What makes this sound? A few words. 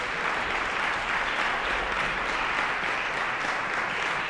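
audience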